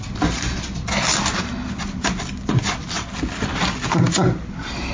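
Paper and card sleeves of 78 rpm records rustling and sliding as the records are handled and swapped, with scattered light knocks and a louder pair of thumps about four seconds in.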